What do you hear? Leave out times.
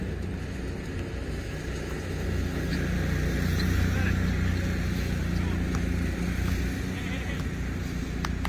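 Steady low rumble of traffic noise under a pickup basketball game, with scattered short knocks of the basketball bouncing on the court and faint players' voices.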